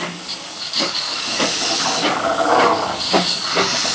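Darjeeling Himalayan Railway B-class 0-4-0 tank steam locomotive starting away, with slow exhaust chuffs about two a second over a steady hiss of steam from its open cylinder drain cocks.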